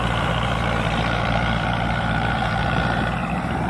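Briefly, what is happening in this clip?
Diesel tractor engine running steadily under load as it pulls a rotavator through dry soil.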